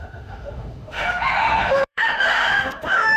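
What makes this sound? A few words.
rooster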